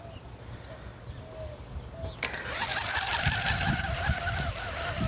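Fishing reel whirring steadily, starting with a sharp click about two and a half seconds in, as line runs through it while a fish is played on a surface-bait rig.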